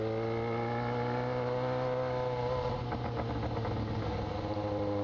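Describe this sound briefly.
Yamaha XJ6's inline-four engine running under way, its note rising and falling with the throttle.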